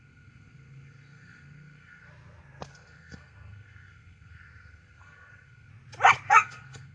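Two short, loud animal calls in quick succession about five and a half seconds in, over a faint steady background din.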